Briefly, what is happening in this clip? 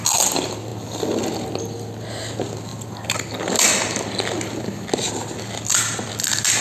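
Crisp golgappa (pani puri) shells being cracked open and crunched in the mouth: irregular short, sharp crunches and chewing.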